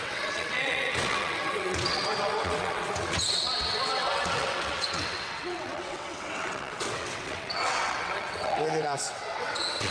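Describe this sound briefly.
Indoor basketball game sounds in a reverberant hall: a basketball bouncing on the court, several short high sneaker squeaks, and players' voices calling out.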